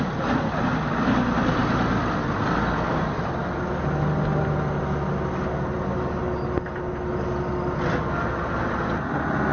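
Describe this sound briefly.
Diesel engine of a KATO truck-mounted crane running steadily while the crane holds and slews a suspended load.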